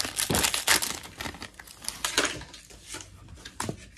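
Foil Pokémon booster pack wrapper crinkling and tearing open, followed by fainter rustles as the cards are slid out and handled.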